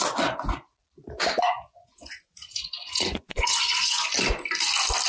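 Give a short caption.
Milk being poured to measure out a canful for the blender.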